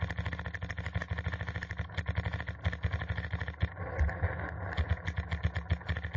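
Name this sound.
paintball marker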